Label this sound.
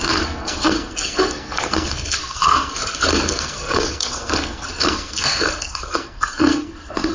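ice chewing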